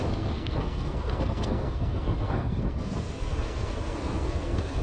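Wind buffeting the microphone of a camera on a moving mountain bike, a loud, steady rumble.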